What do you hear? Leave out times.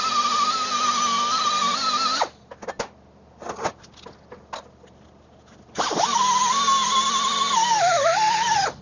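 Right-angle pneumatic die grinder with a small abrasive disc polishing a TIG weld on a stainless steel pump plate: a high whine with air hiss.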